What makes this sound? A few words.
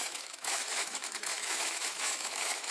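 plastic bag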